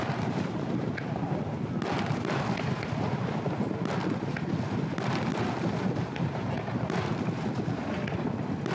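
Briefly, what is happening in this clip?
Aerial fireworks shells bursting: more than a dozen sharp bangs at irregular intervals, some in quick clusters, over steady background noise.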